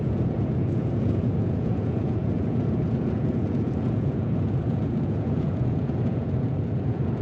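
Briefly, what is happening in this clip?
Airbus A350-900's Rolls-Royce Trent XWB engines and airframe heard from the cabin during a landing on a wet runway.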